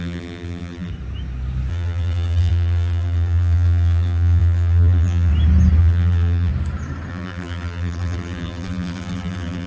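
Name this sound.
car engine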